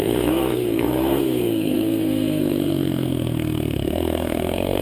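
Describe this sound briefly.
Mini motocross bike engine revving hard on a dirt track. Its note climbs, drops back as it shifts gear or eases off, and climbs again, over and over.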